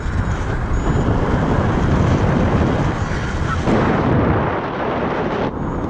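Wind rushing over the camera microphone of a paraglider pilot in flight: a loud, uneven rushing heaviest in the low end, surging and easing in gusts.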